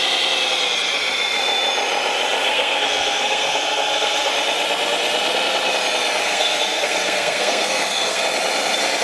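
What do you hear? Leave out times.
Radio-controlled 1/14-scale hydraulic wheel loader at work: a continuous electric motor and hydraulic pump whine whose pitch rises and falls repeatedly as the model moves.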